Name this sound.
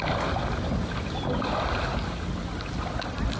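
kayak paddle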